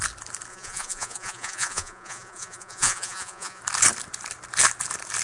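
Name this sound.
card pack wrapper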